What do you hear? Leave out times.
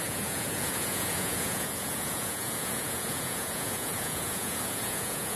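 Waterfall running high after heavy rain, white water pouring over boulders in a steady, loud rush, with a few short stretches slightly louder.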